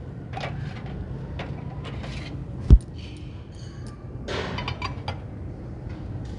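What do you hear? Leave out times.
Ceramic mugs, a steel pan and a metal tea strainer being handled on a steel tray: scattered clinks and knocks.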